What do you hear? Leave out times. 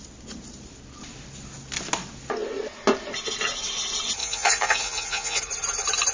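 Water running from a tap into a sink while small brass blow torch parts are scrubbed under the stream with a brush, with a few clicks and knocks.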